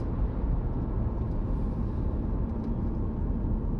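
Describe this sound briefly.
Car driving along a road: steady road and tyre rumble heard inside the cabin.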